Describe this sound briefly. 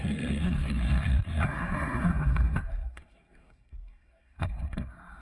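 Wind buffeting a bike-mounted GoPro, mixed with the rumble and rattle of a BMX bike rolling fast over a dirt track, steady with irregular bumps throughout.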